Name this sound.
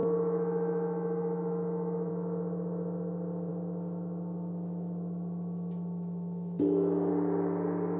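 gong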